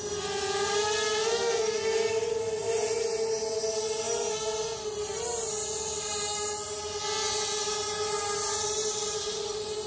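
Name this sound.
quadcopter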